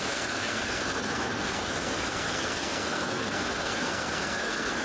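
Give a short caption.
Heavy rain from a hurricane's outer band pouring steadily onto grass and trees, an even, unbroken hiss.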